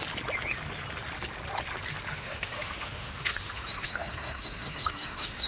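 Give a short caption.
Small birds chirping over a farm field: many short, high-pitched, falling calls scattered throughout.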